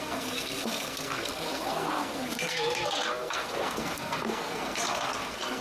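A kitchen knife slicing raw fish fillets and tapping on a wooden cutting board, amid busy market chatter. Near the end, a steel bowl is dipped into a basin and water sloshes.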